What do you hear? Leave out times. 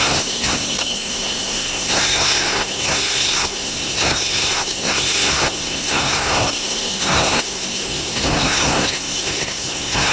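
A few light knocks and scrapes of steel strip handled on a metal bench.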